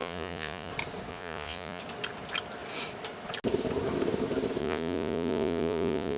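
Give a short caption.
Eating sounds: chewing with a few light clicks of utensils.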